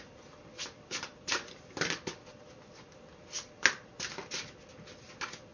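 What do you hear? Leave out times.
A tarot deck being shuffled by hand.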